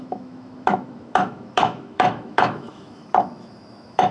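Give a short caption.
Rubber mallet striking a block of 2x4 held against a 1999 Ford F-350's front wheel hub, tapping the grease cap into place.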